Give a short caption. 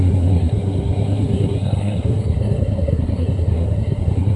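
ATV engine running.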